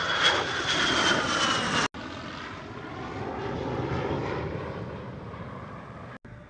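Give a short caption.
F-22 Raptor and P-51D Mustang flying past together in formation: steady aircraft engine noise with a high whine that dips slightly in pitch.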